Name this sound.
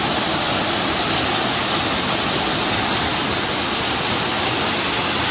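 waterfall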